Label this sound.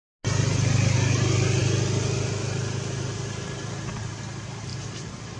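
motor vehicle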